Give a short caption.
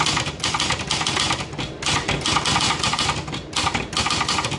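Silver-Reed SR100 manual portable typewriter being typed on: fast runs of sharp key-and-typebar clacks, broken by short pauses.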